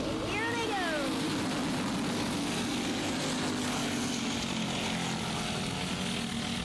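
A pack of racing karts with Briggs & Stratton LO206 single-cylinder four-stroke engines running at speed around the track, a steady loud drone of several engine notes overlapping.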